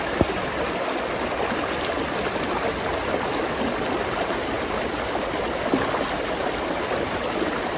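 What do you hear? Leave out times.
Brook babbling steadily, an even rush of running water with a few brief louder splashes.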